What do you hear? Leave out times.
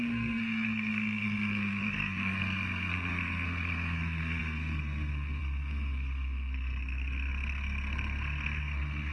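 Onboard sound of a YCF 125cc four-stroke pit bike's single-cylinder engine running on track.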